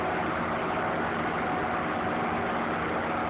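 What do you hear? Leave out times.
Ferrari Fox front-deck ride-on mower running steadily while it cuts tall grass, its engine drone unbroken and loud.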